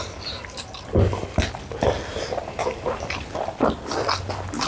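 Close-miked eating sounds: chewing and wet mouth smacks, with a handful of short sharp clicks spread through, as rice and curry are eaten by hand.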